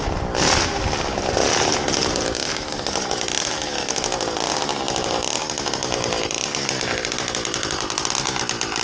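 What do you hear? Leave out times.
Two-stroke motorized-bicycle engine with a straight-pipe exhaust, started by pedaling on a newly wired standalone PW80 CDI and coil.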